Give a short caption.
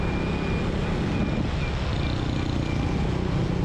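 Motorbike engine running at riding speed under heavy wind rush on the microphone, its pitch rising and falling with the throttle.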